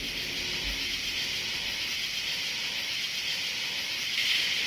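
Steady high-pitched hiss, a little louder from about four seconds in.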